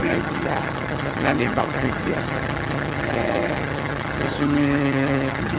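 A man's voice making drawn-out hesitation sounds, with pauses between them, over a steady low rumble.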